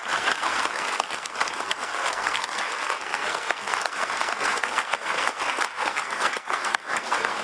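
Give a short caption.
Audience applauding steadily.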